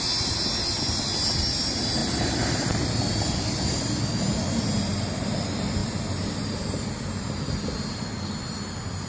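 Syma X5SW quadcopter's four small motors and propellers whining at a high, wavering pitch in flight, growing fainter in the second half. Under it, wind rumbling on the microphone.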